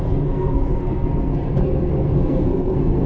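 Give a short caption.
Tram train running on railway track, heard from the driver's cab.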